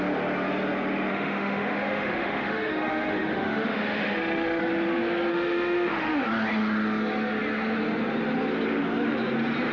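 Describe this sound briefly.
Several stock car engines racing together, their notes rising and falling and crossing each other as the cars rev and pass.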